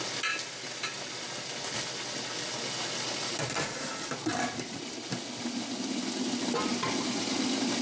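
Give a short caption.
Potato curry gravy simmering and bubbling in a pan over medium heat, a steady sizzling hiss, with a few sharp knocks from the pan and wooden spoon.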